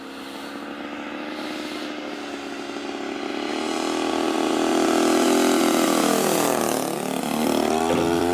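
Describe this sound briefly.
Engine and propeller of an Aeroworks Extra 260 radio-controlled aerobatic plane making a pass overhead. The engine note grows steadily louder as the plane approaches.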